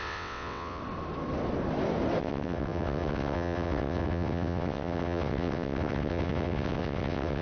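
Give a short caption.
Motorized sliding metal gate opening.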